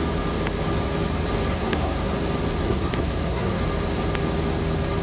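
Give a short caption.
Cessna 172M's four-cylinder Lycoming engine and propeller droning steadily in cruise, heard inside the cockpit.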